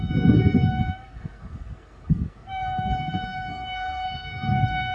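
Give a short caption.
Vande Bharat Express electric trainset sounding its horn on one steady note in two blasts.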